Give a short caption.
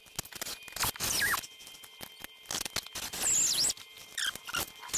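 Short, irregular bursts of scraping and squealing on metal, with a few brief squeals that slide up and down in pitch.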